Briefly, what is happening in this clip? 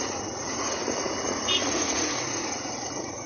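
Suzuki GN125 motorcycle ridden through traffic: its single-cylinder engine running under a steady rush of riding noise.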